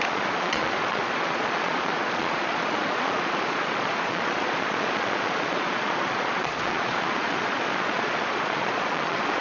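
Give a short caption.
Steady rushing of a river, with the sharp cracks of an axe splitting firewood rounds.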